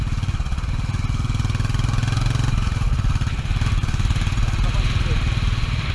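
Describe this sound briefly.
Royal Enfield Bullet Electra 350 single-cylinder engine running at low speed on a rough dirt track, with a steady low thump.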